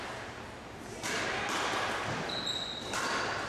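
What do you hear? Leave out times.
Badminton rally.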